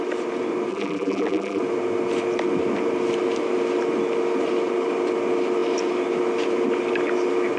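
Nyala chewing tortoise shell: scattered sharp crunches and cracks over a steady low hum.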